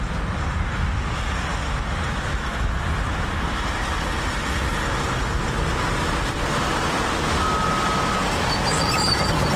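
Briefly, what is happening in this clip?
Diesel heavy equipment running steadily.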